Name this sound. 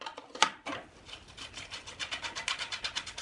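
ratchet wrench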